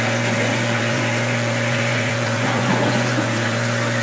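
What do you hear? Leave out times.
Aquarium sponge filter bubbling steadily, over the steady low hum of the air pump that drives it.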